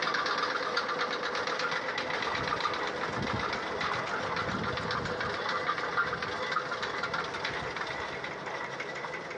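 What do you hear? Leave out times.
Weight-driven generator machine running loudly and steadily, a continuous mechanical clatter and drone.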